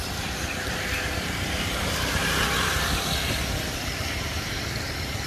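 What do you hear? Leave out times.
Honda Wave 110 motorbike's small single-cylinder four-stroke engine idling steadily, with an even exhaust pulse.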